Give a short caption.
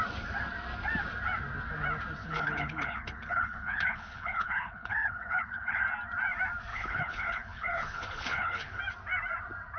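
A dense chorus of many snow geese calling, countless short overlapping calls with no break.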